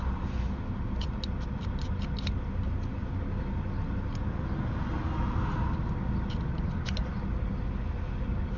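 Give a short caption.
Light metal clicks and scratching of a diamond-grit terminal-cleaning file worked into a corroded wiring connector's terminals, over a steady low hum.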